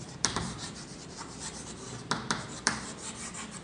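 Chalk writing on a blackboard: a soft scratchy rasp of the strokes, broken by several sharp taps as the chalk strikes the board.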